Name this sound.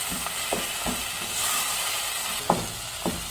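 frying food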